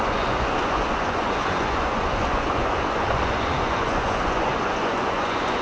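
Steady rush of a fast-flowing river's current over the shallows, an even, unbroken noise.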